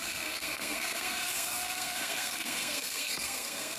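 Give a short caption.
Landxcape LX790 robotic lawn mower's electric motors whining steadily as it works through tall weeds.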